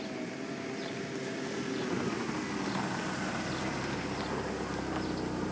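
A car's engine running as the car drives slowly up and comes close, growing gradually louder.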